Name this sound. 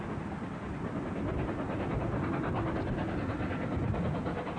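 steam locomotive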